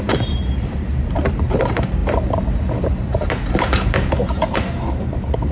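A run of sharp light clicks and clatters from small hard objects being handled, bunched together about three and a half to five seconds in, over a steady low hum.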